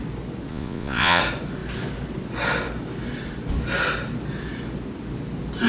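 A woman breathing hard from exertion: four short, sharp breaths spaced about one and a half seconds apart.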